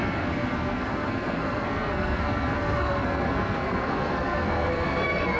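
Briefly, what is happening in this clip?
Red DB double-deck regional coaches rolling past at close range: a steady rumble of steel wheels on rails.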